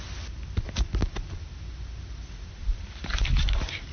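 Handling noise of a phone being picked up and repositioned: a few light knocks about a second in, then a louder cluster of low bumps and rubbing near the end.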